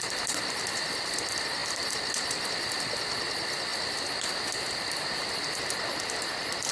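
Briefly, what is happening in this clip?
Crickets chirping in a steady, unbroken chorus, with scattered sharp clicks.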